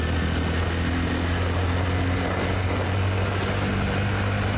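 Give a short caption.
Motorcycle engine running under way.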